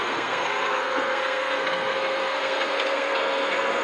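Inside the cabin of a Mazda Miata rally car at speed on a wet road: a steady hiss of tyres and water spray, with the engine held at a steady pitch from about half a second in.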